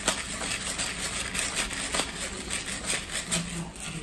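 Hand-twisted spice grinder grinding peppercorns over a bowl: a steady gritty rasp with small crackles, which dies away near the end.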